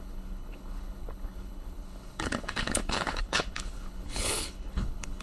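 Screw cap of a plastic drink bottle being twisted shut: a quick run of sharp clicks and scrapes about halfway through, followed by a short rush of noise and a soft thump.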